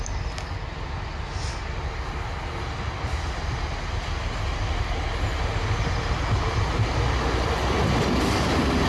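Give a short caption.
Chiltern Railways Class 165 diesel multiple unit with underfloor diesel engines, its engine hum and wheel noise rising as it draws near.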